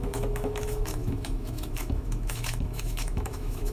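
Game cards being picked up by hand and gathered into a small stack: irregular light clicks and taps of card against card and the playmat.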